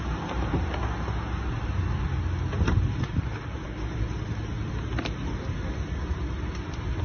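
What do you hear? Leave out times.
Steady low rumble of a motor vehicle.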